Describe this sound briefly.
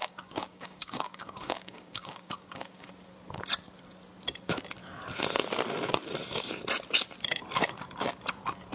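Close-miked crunching and chewing of small marinated crabs eaten whole, shell and all: rapid crackling clicks of shell breaking between the teeth.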